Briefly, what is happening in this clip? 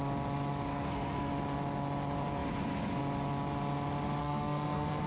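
Yamaha XSR900's inline three-cylinder engine through an Arrow aftermarket exhaust, heard close at the silencer while riding at a steady cruise, its pitch drifting gently.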